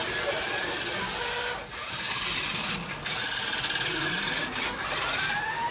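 Small electric motors and gearboxes of toy radio-controlled trucks whirring as they drive, cutting out and starting again three times with the throttle. Near the end the pitch rises as one truck speeds up.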